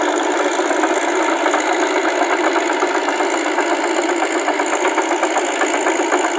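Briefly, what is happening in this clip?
Farm tractor's diesel engine running steadily under load as it drives on steel cage tracks and pulls a rotary tiller through the flooded paddy mud, with a rapid, even engine knock.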